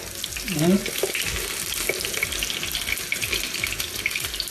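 Batter-coated wafer-sheet chebureki frying in hot oil in a pan: a steady sizzle full of small crackles. A short vocal sound about a second in.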